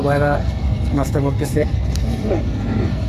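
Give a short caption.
A steady low rumble with short snatches of people talking over it.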